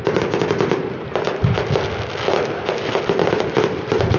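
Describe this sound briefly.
Fireworks display.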